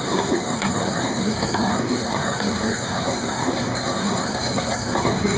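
Thin stream of water from a bathroom faucet running into a sink, a steady hiss, with faint scattered clicks of a cat lapping at the stream and one sharper click about half a second in.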